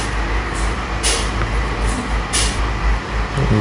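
Steady low background hum with three short hisses, about a second and a quarter apart.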